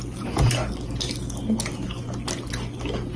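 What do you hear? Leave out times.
A person chewing and biting food, with many small wet mouth clicks and occasional crunches, and a few louder bites scattered through.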